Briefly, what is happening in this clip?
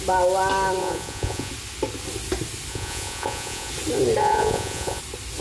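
Saluyot (jute) leaves sizzling as they sauté with coriander and garlic in a large steel pot. A wooden spoon stirs them, with scattered knocks and scrapes against the pot.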